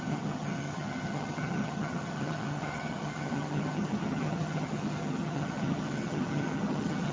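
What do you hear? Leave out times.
Distant KiHa 56 diesel railcar train approaching out of sight.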